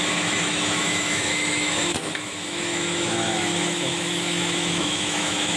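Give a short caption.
Hydraulic punching machine's pump motor running steadily with a constant hum, while angle iron is punched.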